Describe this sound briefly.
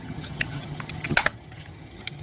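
Hard plastic Happy Meal toy puzzle pieces being handled and fitted together into a sphere: many irregular clicks, taps and scrapes of plastic on plastic as the parts snap into place.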